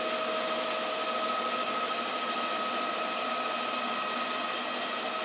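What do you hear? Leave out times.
Namco Floor Wash electric floor scrubber running steadily as it scrubs wet tile: a steady motor whine over a hiss.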